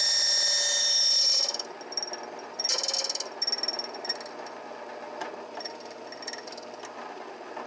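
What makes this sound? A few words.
key cutting machine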